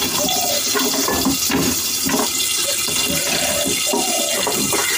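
Chopped onion, garlic and green chillies tipped off a plastic plate into a steel bowl, giving a few soft knocks over a faint steady hiss.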